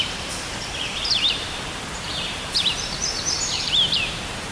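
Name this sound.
bird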